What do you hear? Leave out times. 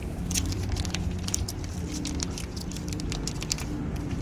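Cat eating wet food off a kerb: quick wet clicks and smacks of chewing and licking, with a foil food pouch crinkling as it is squeezed. A steady low motor drone runs underneath.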